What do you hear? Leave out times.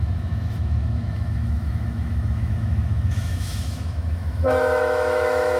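BNSF diesel freight locomotive approaching with a low engine rumble.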